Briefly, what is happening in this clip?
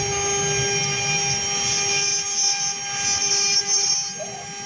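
The spindle of a mini CNC engraving machine whines steadily while a fine engraving bit cuts a metal plate, with a scratchy cutting hiss that rises and falls as the tool moves.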